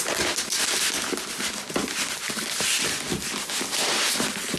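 Irregular crinkling and rustling of a diamond painting canvas and its clear plastic cover film as it is rolled up loosely by hand against its curl.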